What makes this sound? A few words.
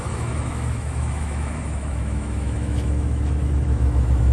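car engine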